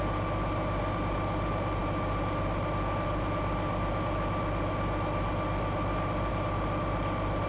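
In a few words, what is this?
diesel engine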